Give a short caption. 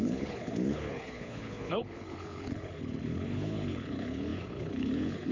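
Beta X Trainer 300's two-stroke single-cylinder engine, heard from the rider's seat, revving up and down in short bursts as the bike is worked over slippery roots and rocks.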